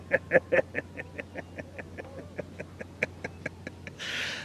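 A man laughing mockingly: a run of "ha" bursts, about five a second, loud at first then fading and slowing, ending in a breathy rush of air near the end.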